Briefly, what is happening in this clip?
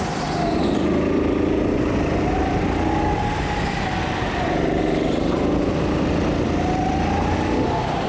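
Go-kart engine heard from on board, revving up along the straights and dropping back as the kart slows for the corners.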